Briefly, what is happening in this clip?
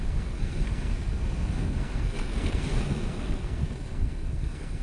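Wind buffeting the microphone over small sea waves washing against rocks.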